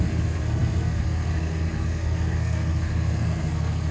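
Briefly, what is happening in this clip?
Earth Force EF1D mini backhoe's diesel engine running steadily while the machine is driven.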